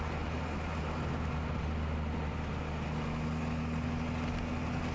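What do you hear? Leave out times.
Car engine and road noise heard from inside the cabin while driving at a steady speed.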